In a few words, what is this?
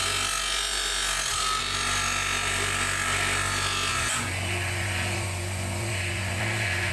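bench buffer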